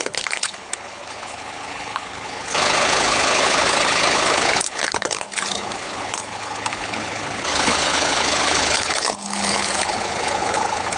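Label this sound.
plastic crushing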